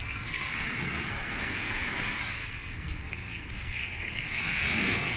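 Small sea waves washing in over sand at the water's edge. The wash swells to its loudest about four and a half seconds in as a wave breaks into foam, over a low rumble of wind on the microphone.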